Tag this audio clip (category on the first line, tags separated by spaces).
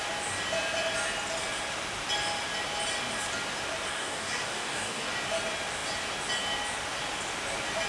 Soundscapes > Nature
cowbells field-recording grassland water